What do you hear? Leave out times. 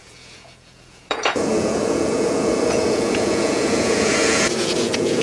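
Two light ringing metallic clinks of steel bars touching.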